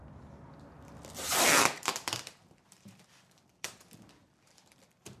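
A loud rustling swish about one and a half seconds in, then scattered light clicks and one sharp click, as a room door is pushed open.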